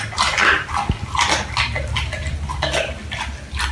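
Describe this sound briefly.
A Doberman chewing and licking up scraps of raw tilapia from a tile floor: a run of irregular short wet clicks and smacks.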